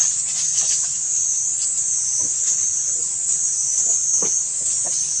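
Steady high-pitched drone of an insect chorus, with a few scattered short clicks and knocks.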